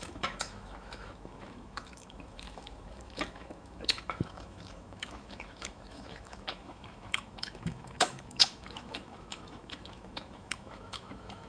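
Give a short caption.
Close-miked eating: chewing and wet mouth smacks as meat and fufu in sticky ogbono soup are eaten by hand, with irregular sharp clicks throughout.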